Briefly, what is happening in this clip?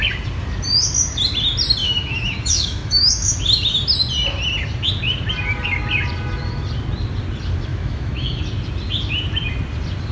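Oriental magpie-robin singing a long run of varied whistled phrases and chirps, over a steady low rumble.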